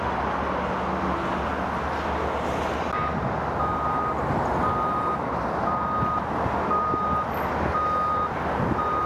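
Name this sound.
reversing alarm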